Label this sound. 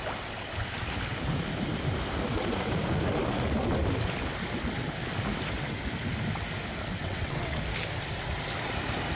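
water splashing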